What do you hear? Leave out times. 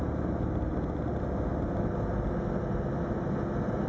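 Land Rover Defender 110's 300Tdi 2.5-litre four-cylinder turbodiesel engine running steadily under way, heard from inside the cab, its pitch shifting a few times as the speed changes.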